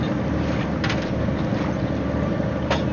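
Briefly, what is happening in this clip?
Motorboat engine running steadily at a constant pitch.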